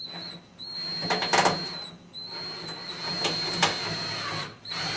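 Cordless drill with a Torx bit driving a tamper-proof screw in short runs: a high motor whine that starts and stops about four times, with a few sharp clicks about one and a half seconds in and again near four seconds.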